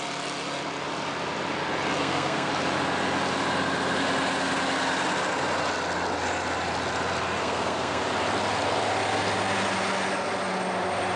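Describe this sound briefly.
Vintage Brockway trucks and a full-size pickup driving past on a highway one after another, their engines running steadily over tyre noise on the road.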